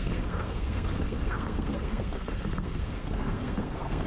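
A hardtail mountain bike running down a dirt trail: wind buffeting the microphone and tyres rolling over the ground, with scattered rattles and ticks from the bike.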